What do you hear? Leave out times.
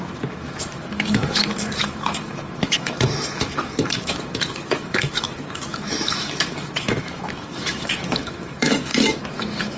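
Eating sounds.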